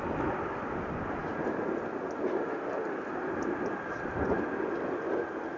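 Jet engines of a Boeing 787 airliner running as it rolls along the runway: a steady rushing rumble with a faint, even whine held on one pitch above it.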